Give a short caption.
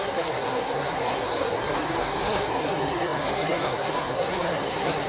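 JR Hokkaido KiHa 40 diesel railcar heard from inside the car while running on the line: a steady rumble of wheels and engine.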